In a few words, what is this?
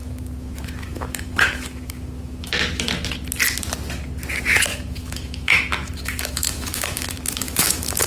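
plastic wrapper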